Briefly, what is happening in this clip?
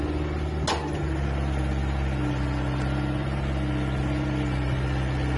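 Volvo EC80 crawler excavator's diesel engine running steadily under digging load, rising and easing a little as the bucket digs and dumps soil. A few sharp clanks from the bucket and arm come through.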